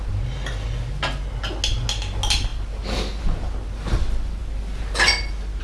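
A spoon clinking against a bowl and dishes during a meal: several light clinks spread out, the loudest and most ringing one about five seconds in.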